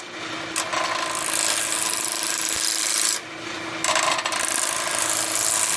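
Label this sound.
wood lathe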